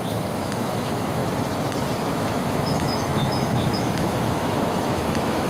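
Outdoor background ambience: a steady low rumble of noise, with a few faint high bird chirps about two and a half seconds in.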